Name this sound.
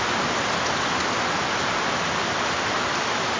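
thunderstorm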